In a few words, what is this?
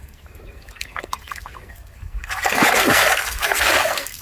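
water splash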